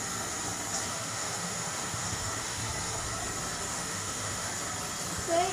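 A steady hiss of background noise, even throughout, with no distinct knocks or clicks.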